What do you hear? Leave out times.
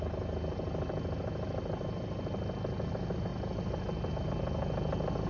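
Helicopter engine and rotor running steadily, with a thin high whine over the low drone.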